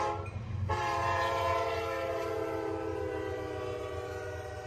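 Diesel locomotive air horn blowing a short blast and then a long one that fades away, over a steady low engine rumble.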